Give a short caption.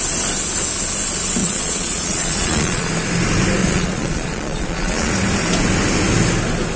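Caio Apache Vip 4 city bus under way, heard from the driver's seat: the diesel engine runs under steady road and cabin noise, its note shifting up and down as the bus moves through the gears.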